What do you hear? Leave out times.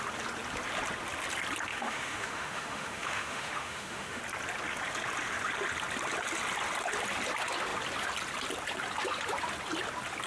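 Water lapping and trickling, with many small irregular splashes over a steady wash.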